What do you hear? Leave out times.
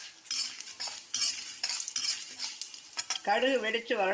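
Whole spices with dried red chillies frying in oil in a metal kadai: a faint, steady sizzle. A metal ladle stirs and scrapes through them.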